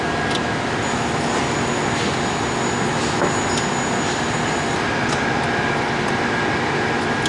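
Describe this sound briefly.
Steady mechanical hum and hiss of running laboratory equipment.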